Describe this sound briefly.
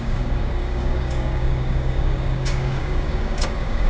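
Y-train diesel railcar under way, its engine running steadily with wheels clicking over the rails.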